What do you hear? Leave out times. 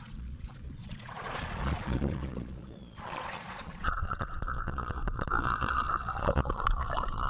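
Water splashing and gurgling around people in a creek. A few separate surges come first.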